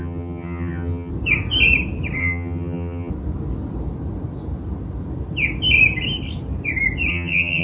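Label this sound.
bird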